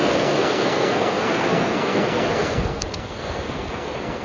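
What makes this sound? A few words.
surf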